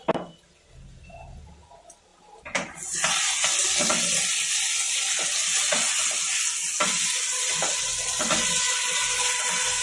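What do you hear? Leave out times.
A few soft knocks.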